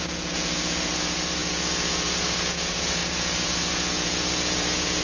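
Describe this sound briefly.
Steady hiss with a low electrical hum and its overtones: the blank audio track of a transferred VHS tape before the programme sound starts.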